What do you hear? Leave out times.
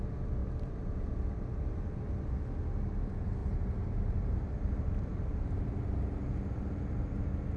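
Steady road noise inside a car cruising at highway speed: tyre rumble with the engine's hum, unchanging throughout.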